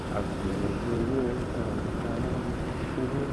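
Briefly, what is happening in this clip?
Motor scooter being ridden at a steady 40 km/h or so on a wet road: a steady engine hum under wind and tyre noise.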